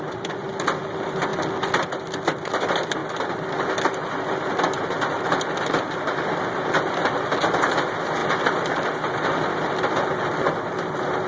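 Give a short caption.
Hail and heavy rain hitting the roof and windshield of a moving car, heard from inside the cabin: a constant, dense clatter of sharp irregular hits over a steady wash of rain.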